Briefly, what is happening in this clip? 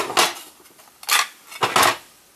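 White plastic watercolour travel palettes handled in the hands, their hard cases clacking together and clicking as one is opened.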